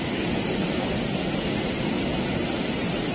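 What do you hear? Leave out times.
Steady rush of churning water pouring through a weir's sluice gate.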